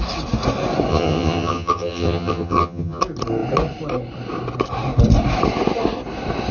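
A utility knife cutting the seal stickers on a cardboard trading-card hobby box: quiet scraping with two sharp clicks about two and a half and three and a half seconds in, then the box lid starting to lift near the end.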